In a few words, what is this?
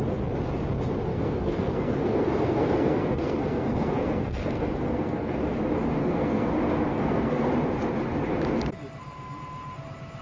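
train carriage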